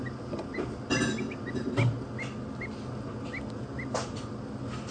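Muscovy duckling peeping: short high peeps about twice a second. A steady low hum runs underneath, and a few brief scuffling knocks stand out, the loudest about a second in and another near four seconds.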